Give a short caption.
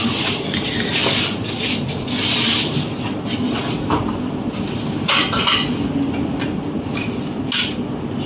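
Fabric rustling and plastic clicking as a BS10022 bed rail is assembled by hand.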